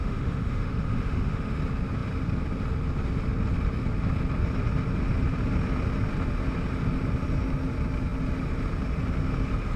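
Yamaha WaveRunner jet ski running at speed: a steady engine hum under heavy wind rush on the microphone.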